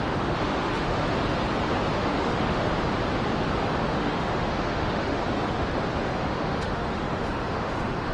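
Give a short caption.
Steady outdoor rushing noise, heaviest in the low end.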